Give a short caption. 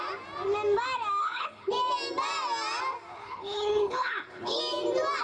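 A group of young children's high-pitched voices together in chorus, line after line with short breaks between.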